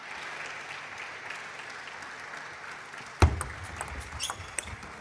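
Spectators applauding, then a single loud thump about three and a half seconds in, followed by a few sharp clicks.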